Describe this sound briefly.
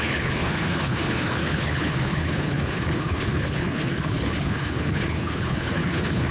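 Steady road and engine noise heard from inside a vehicle's cabin while it drives at highway speed, an unbroken rumble with no sudden events.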